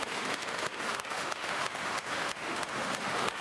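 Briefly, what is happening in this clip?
Audience applauding: a dense, even clatter of many hands clapping.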